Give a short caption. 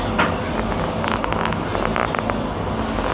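Thick gravy bubbling in an aluminium kadai while a steel ladle stirs it.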